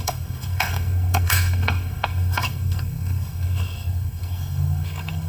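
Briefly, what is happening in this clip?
Scattered light clicks and taps of hard plastic dash parts being handled while a boost gauge is pushed into a press-fit mount.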